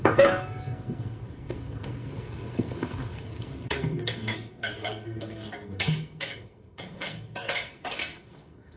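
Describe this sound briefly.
Kitchen clatter: clinks and knocks of steel utensils, pans and a stainless-steel mixer jar, coming in two runs of quick strikes with a quieter gap between them.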